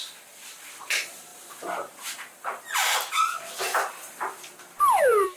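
A few soft, breathy sounds, then about five seconds in a loud, short whining cry that slides steeply down in pitch.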